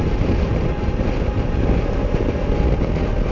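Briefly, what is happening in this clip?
Steady rumble of an adventure motorcycle cruising at highway speed, recorded from the bike itself, mixed with wind noise on the microphone.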